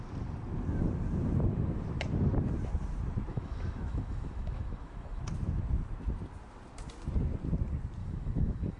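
Wind buffeting the microphone: a gusty low rumble that rises and falls, with a few faint sharp clicks.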